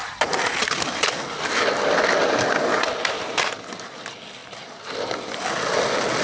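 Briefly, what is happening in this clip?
Skateboard rolling, its wheels rumbling over the ground, broken by many sharp clacks of the board popping and landing.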